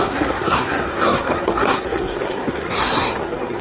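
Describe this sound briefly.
Potato-and-aubergine curry simmering in an iron kadhai, bubbling irregularly, with a steel ladle stirring and knocking against the pan now and then.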